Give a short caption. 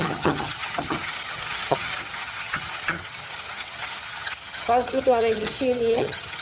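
Boiled pasta being stir-fried in a frying pan with scrambled egg and vegetables: a steady sizzle with the repeated scrape of a spatula turning it over.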